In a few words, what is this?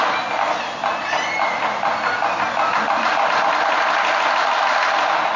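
crowd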